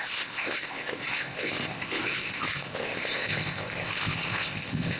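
Irregular rustling and crackling of leaves and low plants being brushed past while walking, with footsteps.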